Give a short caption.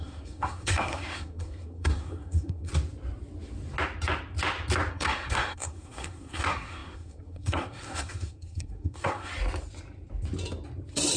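Chef's knife chopping yellow onions on a plastic cutting board.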